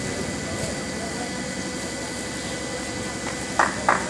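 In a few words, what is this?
applause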